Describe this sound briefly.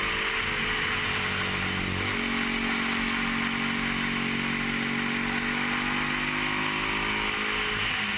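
1972 Honda CB350 air-cooled parallel-twin engine under racing throttle, its pitch climbing in stretches and dropping sharply several times at shifts and throttle changes, heard from a helmet camera with steady wind rush.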